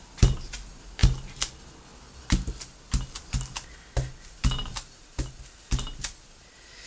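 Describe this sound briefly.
Wood-mounted rubber stamps tapped on an ink pad and pressed onto a padded car windshield sunshade.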